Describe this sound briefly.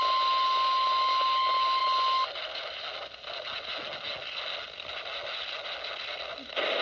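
A Midland NOAA weather radio sounds the steady 1050 Hz warning alarm tone of an EAS Required Monthly Test.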